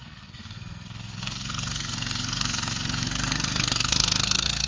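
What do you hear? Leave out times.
Coleman BT200X minibike's small single-cylinder four-stroke engine running under load while ridden through snow.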